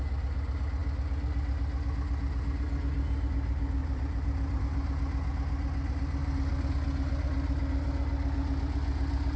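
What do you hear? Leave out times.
Volkswagen Bus's air-cooled flat-four engine idling steadily.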